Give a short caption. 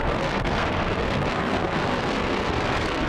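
Strong storm wind buffeting the camera's microphone in a whiteout: a loud, steady rush with a heavy low rumble.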